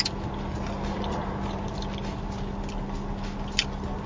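Someone chewing a sticky jalebi, with a couple of soft mouth clicks, over a steady low hum in a car cabin.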